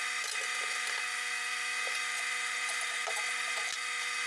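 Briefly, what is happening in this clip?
Scattered clicks, knocks and light scrapes of a thin sheet-metal patch being bent by hand and tried against a steel fuel tank, over a steady background hum.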